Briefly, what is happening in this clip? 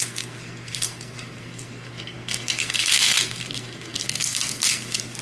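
Crisp iceberg lettuce leaves being torn apart by hand, a crackling snap of the leaves coming in about five separate bursts.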